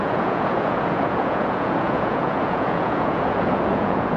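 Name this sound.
river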